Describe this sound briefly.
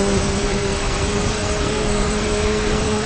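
A bee buzzing.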